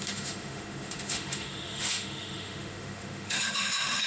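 A metal spoon on a tawa griddle, spreading butter: a few light ticks, a sharp clink with a short metallic ring about two seconds in, then busy scraping and clattering against the pan from about three and a half seconds in.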